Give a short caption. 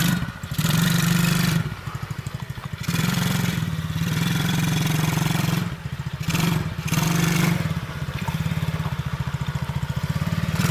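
A Coolster 125cc ATV's small four-stroke single-cylinder engine running as it is ridden.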